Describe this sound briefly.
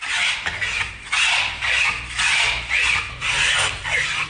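Beech wood handle blank being hand-worked with an abrasive block in repeated back-and-forth scraping strokes.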